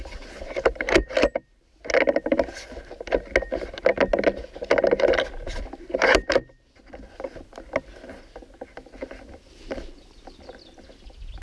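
Close rustling and knocking of handling noise right at the microphone, loud and irregular with many sharp clicks for about seven seconds, broken by a brief gap about one and a half seconds in, then fainter and sparser.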